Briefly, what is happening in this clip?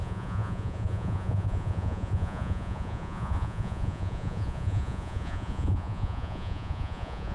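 Diesel semi-truck engine running at low revs, a steady low rumble, as it backs a long boat trailer.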